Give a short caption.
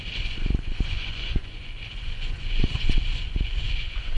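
Wind buffeting the microphone of a camera worn by a skier going downhill, a gusty low rumble, over the steady hiss and scrape of skis running on snow.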